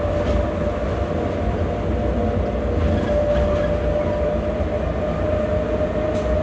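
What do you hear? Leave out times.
Ride noise inside a driverless SFO AirTrain people-mover car running along its guideway.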